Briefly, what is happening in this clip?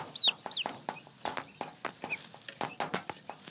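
A group of turkey poults peeping in many short, high chirps. Frequent sharp taps close to the microphone are mixed in.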